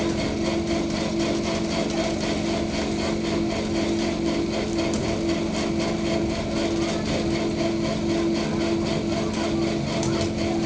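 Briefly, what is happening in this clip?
Steady, loud machinery drone from the ferry's engines, a low hum with a slightly pulsing tone over it, unchanging throughout.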